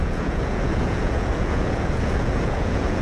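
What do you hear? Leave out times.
Wind rushing over the onboard camera of an unpowered discus-launch glider in flight: a loud, steady rush of air with no motor, easing and swelling a few times.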